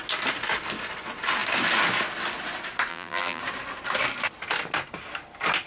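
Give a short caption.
Split bamboo strips clicking, snapping and rustling as they are trimmed with scissors and woven by hand into a twill-plaited winnowing basket, in many irregular sharp ticks.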